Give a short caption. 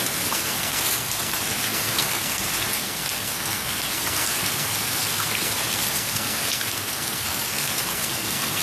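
Steady rain: an even hiss with many scattered sharp drop ticks.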